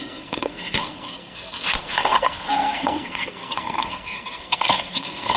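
Handling noise from a homemade metal detector's circuit board and case being turned in the hands: about four sharp knocks and clicks with light rustling between them.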